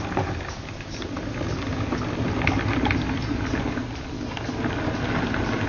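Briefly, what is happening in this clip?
Model train running along the layout's track: a steady low rumble with scattered small clicks from the wheels and rail joints.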